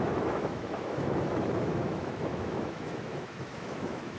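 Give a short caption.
The Embraer E195-E2's Pratt & Whitney PW1900G geared turbofan engines heard as a loud, rumbling jet roar while the airliner moves along the runway.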